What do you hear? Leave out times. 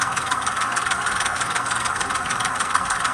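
ESU LokSound sound decoder playing a diesel switcher's engine sound through a tiny 8 mm x 12 mm speaker in an N-scale Atlas VO1000 locomotive as it moves slowly. The engine runs steadily and sounds thin, with hardly any bass.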